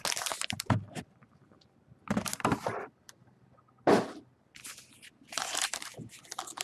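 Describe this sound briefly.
A sealed trading-card box and the wrapped packs inside being torn open and handled: irregular tearing, crinkling and scraping of wrapper and cardboard.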